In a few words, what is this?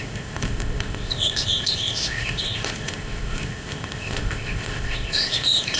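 songbird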